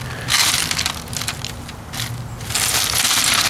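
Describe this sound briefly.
A hand raking and picking through dry dirt clods and debris on a wire-mesh sifting screen: irregular scraping and crunching, with a few sharp clicks of hard bits knocking together.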